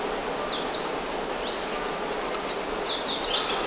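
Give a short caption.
Small birds chirping, short quick calls scattered irregularly throughout, over a steady background hum of outdoor noise.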